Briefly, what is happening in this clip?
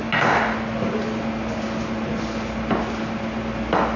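A wooden rolling pin knocking on the counter as tart dough is rolled out thin: about five sharp knocks.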